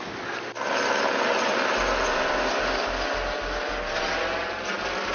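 Helicopter flying overhead: the rapid chop of its rotor blades over a steady engine noise. It comes in suddenly a little under a second in.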